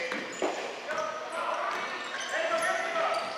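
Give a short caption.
Voices calling out in an echoing gym over a basketball being dribbled on a hardwood floor, the bounces coming as short knocks among the voices.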